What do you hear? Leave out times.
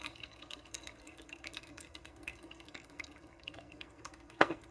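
Rice vinegar pouring in a thin stream from a bottle into a plastic measuring cup: a trickling, splashing run of small drips.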